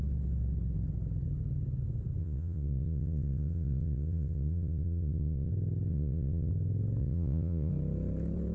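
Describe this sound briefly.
Yamaha MT-07's 689 cc parallel-twin engine running under way, its revs rising and falling with the throttle and gear changes.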